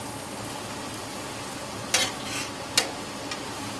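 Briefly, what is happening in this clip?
Mushrooms in butter and garlic frying on a hot griddle top, a steady sizzle, as they render down. A metal spatula scrapes and clicks against the plate a few times.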